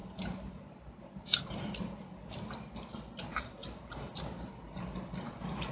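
Soft wet squishing and scattered small clicks of sauce being poured and worked onto a fast-food sandwich, one sharper click about a second in, over a faint low hum.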